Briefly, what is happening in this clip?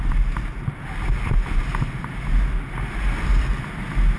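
Wind buffeting the camera microphone over the hiss and scrape of skis sliding on packed snow during a downhill run.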